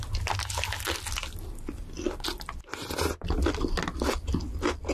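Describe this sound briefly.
Close-miked biting and chewing of a burger, with many irregular crunches and wet mouth clicks.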